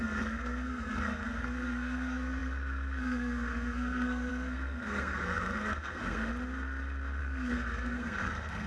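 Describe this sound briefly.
Polaris RZR XP 1000 side-by-side's twin-cylinder engine under racing throttle, its pitch repeatedly climbing and dropping as the throttle is opened and lifted, with a heavy low rumble throughout.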